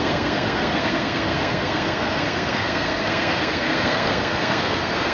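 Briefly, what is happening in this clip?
CSX freight train rolling past.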